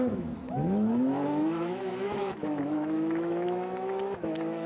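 Porsche 911 rally car's flat-six engine accelerating hard away, its revs climbing through the gears with two upshifts, one about halfway through and one near the end.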